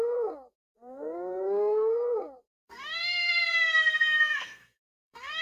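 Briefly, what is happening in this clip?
A run of animal calls.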